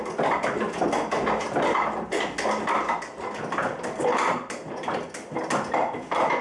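Wooden Wing Chun training dummy being worked: rapid, irregular wooden clacks and knocks as forearms and hands strike its arms and trunk, several a second.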